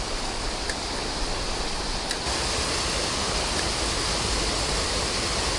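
Water rushing steadily over a small creek spillway, with two brief clicks in the first few seconds.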